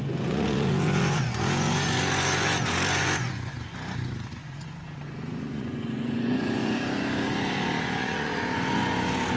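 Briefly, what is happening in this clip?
ATV engines running and revving as four-wheelers ride past on a dirt trail, the engine note rising and falling with the throttle.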